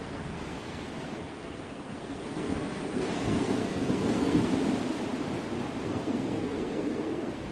Ocean, Gran Canaria, Tasarte Beach
Taken at Tasarte Beach, a quite wild place in the south-west of Gran Canaria. An interesting sound, as the sound of the waves creates a kind of short echo or reverberation on the opposite cliff.
Atlantic, Beach, Gran-Canaria, Ocean, Sea, shore, Spain, surf, Tasarte-Beach, waves